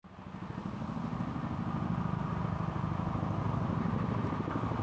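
Boeing CH-47 Chinook tandem-rotor helicopter in flight, its rotors giving a steady, fast, faint beat. The sound fades in after a brief silence at the start.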